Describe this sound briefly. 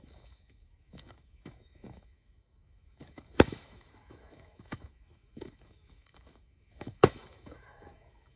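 Short-handled Arvika 5 Star axe splitting wood rounds set on the ground.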